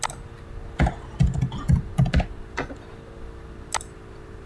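Computer keyboard keystrokes: about ten short, irregular taps and clicks as a dollar amount is typed in, over a faint low steady hum.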